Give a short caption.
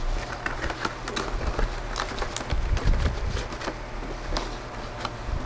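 Plastic and cardboard packaging of a Pokémon TCG collection box being handled and opened, with irregular small clicks and crackles throughout, over a steady low hum.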